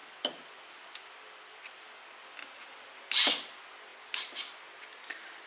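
Hands handling jumper wires and alligator clips on a breadboard: a few light clicks, and a louder brief scrape or rustle about three seconds in, followed by two quick clicks.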